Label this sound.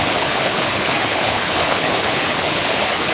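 rain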